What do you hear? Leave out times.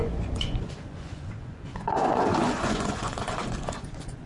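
Metal cookware being handled: a steel steamer basket and an aluminium pot clink and knock against each other several times.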